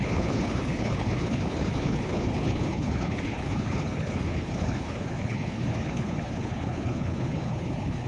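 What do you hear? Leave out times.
Combine harvester running steadily under load, its engine and threshing machinery making a continuous dense drone.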